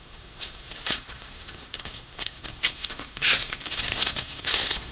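Dry leaf litter rustling and crackling under a southern naked-tailed armadillo moving close past the microphone, in irregular scrapes that grow louder and denser in the last couple of seconds.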